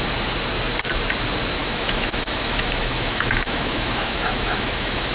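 Occasional clicks of computer keys, about six, some single and some in quick pairs, over a steady low hum.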